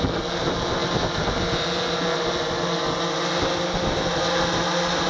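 DJI S1000 octocopter's eight electric motors and propellers hovering close by: a steady multirotor buzz with several held tones that waver slightly.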